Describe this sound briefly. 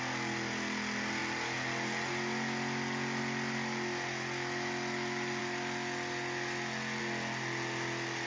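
Rat rod engine running loud through open side exhaust pipes that are spitting flames, held at steady revs.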